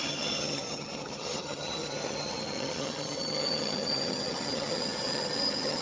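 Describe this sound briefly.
Eurocopter EC120 Colibri's Turbomeca Arrius turboshaft spooling up during start, as the main rotor gathers speed.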